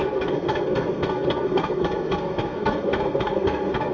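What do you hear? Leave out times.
National 2DM two-cylinder marine diesel running at a steady, even beat, propelling a narrowboat.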